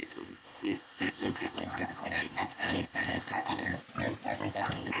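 Several pigs grunting in quick succession, about three short grunts a second.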